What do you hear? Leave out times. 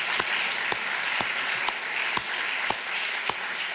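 Audience applause from a seated crowd in a hall: a dense, steady patter of many hands clapping.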